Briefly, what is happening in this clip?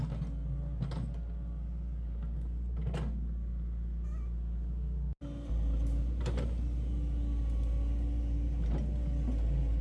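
Mini excavator's diesel engine running steadily under load, with repeated knocks and clanks as the bucket digs and scrapes soil.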